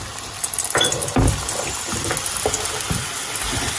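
Paratha frying in an oiled nonstick pan, a faint, steady sizzle of hot oil, with a few light taps about a second in and again a little later.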